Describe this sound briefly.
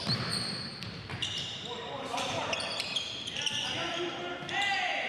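Basketball game on a hardwood gym floor: a ball bouncing, sneakers squeaking and players' indistinct voices echoing around a large hall.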